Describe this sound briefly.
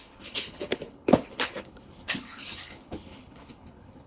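Irregular clicks and short clatters from boxed Zippo lighters being picked up and handled, cases knocking against each other.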